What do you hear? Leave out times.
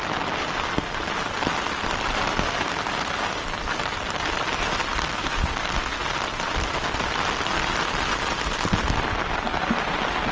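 Heavy rain falling steadily, an even hiss of rain on surfaces, with a low rumble coming in briefly a few times.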